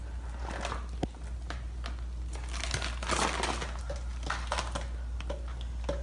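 Old, yellowed newspaper being handled and unfolded, crinkling and rustling, most densely about halfway through. One sharp click about a second in.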